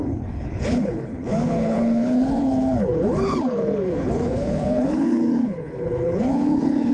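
FPV freestyle quadcopter's four GepRc 2306 2450kv brushless motors whining, the pitch swelling and dropping again and again as the throttle is punched and cut through flips and turns.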